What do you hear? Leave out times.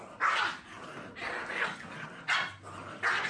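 Small dog barking excitedly.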